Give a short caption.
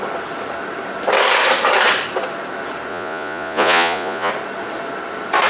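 Hand wrenches tightening a minibike's rear axle nuts.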